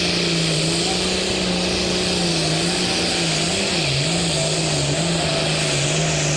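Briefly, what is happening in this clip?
Modified International Harvester pulling tractor's diesel engine running flat out under load as it drags the sled, with a high whine over the engine note.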